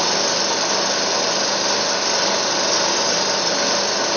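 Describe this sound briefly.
A steady mechanical hum and hiss that does not change.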